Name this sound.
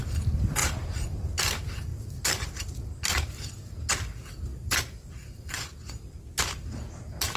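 garden tool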